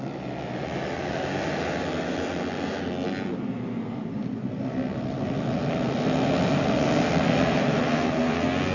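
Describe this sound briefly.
A pack of 150cc four-stroke underbone road-race motorcycles running at speed, many engine notes overlapping and rising and falling in pitch as they rev through the corners.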